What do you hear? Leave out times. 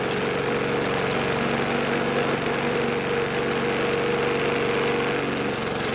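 Murray push mower's small four-stroke engine running steadily with the blade spinning, an even engine note with no change in speed.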